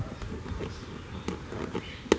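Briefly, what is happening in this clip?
Scattered light clicks and taps as clear plastic tubing is worked onto a small metal nozzle, over a steady low rumble.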